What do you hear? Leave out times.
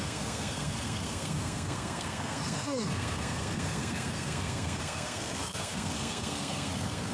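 Freight train of autorack cars rolling past, a steady low rumble of wheels on rails.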